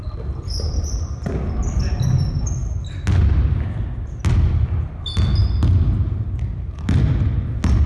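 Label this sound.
basketball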